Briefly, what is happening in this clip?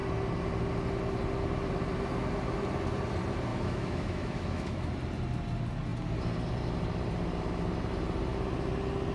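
John Deere 6230 Premium tractor with AutoPowr transmission, heard from inside the cab: the engine running as the tractor pulls away and drives along the road.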